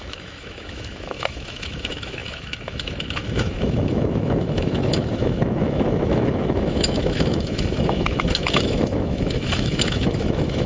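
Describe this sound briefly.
Mountain bike ridden fast down a leaf-covered dirt singletrack, heard from a chest-mounted GoPro: uneven rolling and rattling noise from the tyres and bike, with occasional sharp knocks.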